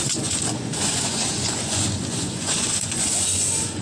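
Plastic bubble wrap rustling and crinkling as it is handled and pulled open, with a few sharp crackles near the start and a louder stretch of crinkling near the end.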